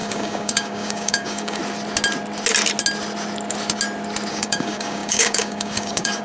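Hand torque wrench tightening cam cover bolts to 80 inch-pounds: scattered light metallic ratchet clicks, with louder clicks a little over two seconds in and about five seconds in.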